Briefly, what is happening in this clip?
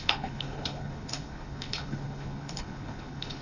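Computer keyboard keys and mouse buttons clicking while software is operated.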